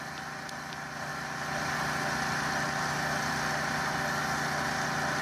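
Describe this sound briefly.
Engine-driven pressure washer running steadily with the high-pressure jet hissing.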